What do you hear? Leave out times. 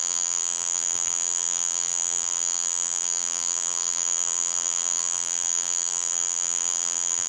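Steady chorus of insects.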